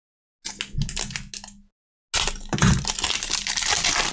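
Foil wrapper of a trading-card pack crinkling as hands tear it open. It comes as a short bout of crackling about a second in, then a louder, longer bout from a little past halfway on.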